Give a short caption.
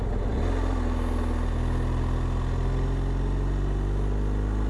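BMW R1250 GS Adventure's boxer-twin engine running while the motorcycle is ridden.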